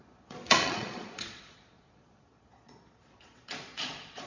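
Knocks and clunks from handling the ceiling fan's metal mounting parts and a cordless drill: one loud clunk that rings off about a second in, and a quick cluster of knocks near the end.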